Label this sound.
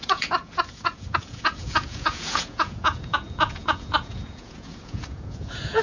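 laughter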